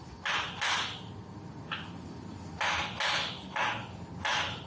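Chalk writing on a chalkboard: about eight short, sharp taps and scrapes at irregular intervals, one for each stroke of the letters.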